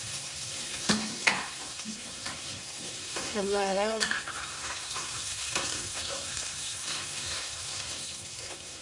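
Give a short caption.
Food frying in hot oil in a pan, a steady sizzle.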